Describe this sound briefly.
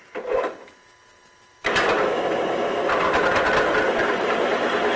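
A few sharp knocks.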